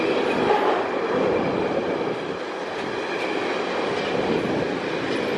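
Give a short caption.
Freight train passing at speed: a steady rolling rush of steel wheels on rail, with the clatter of wagons carrying truck trailers.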